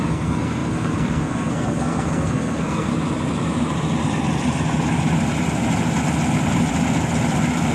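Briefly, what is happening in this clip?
Rice combine harvester (Jaffer GS2-F) running steadily as it cuts ripe rice, its engine and threshing machinery growing gradually louder as it draws near.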